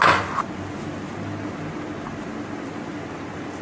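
A short, loud rush of noise about a quarter-second in, then a faint, steady low hum of room background noise, like a fan running.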